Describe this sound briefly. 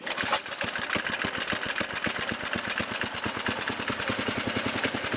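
1971 Briggs & Stratton 2 hp single-cylinder four-stroke mower engine restarting after stalling with the choke not fully open: it catches in two short bursts with brief dropouts.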